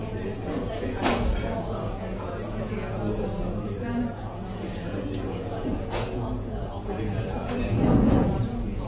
Soundscapes > Indoors
AMBRest Café Jelinek Restaurante Ambience Walla 01 Vienna
Noon Ambience at Café Jelinek Vienna recorded with Clippy EM272 in AB Stereo into ZoomF3
Bar, Cafe, Crowd, Field, Fieldrecording, Public, Restaurente, Vienna, Walla